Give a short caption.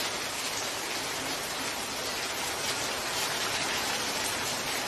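Torrential downpour: heavy rain falling in a steady, even hiss.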